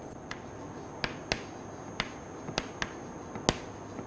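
Chalk tapping and clicking on a chalkboard while writing letters and commas: a series of sharp, irregularly spaced taps.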